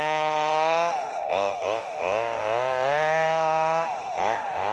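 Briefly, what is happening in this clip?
Maestro mini chainsaw's small two-stroke engine running hard while ripping lengthwise through a big sengon log.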